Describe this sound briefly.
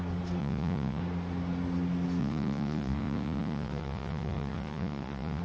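Steady low machine hum, with a few faint crinkles of paper being creased by hand.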